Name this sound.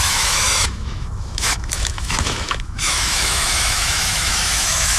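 spray can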